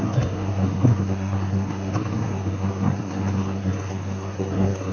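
Scattered, faint computer keyboard key presses as code is edited, a few irregular clicks over a steady low hum.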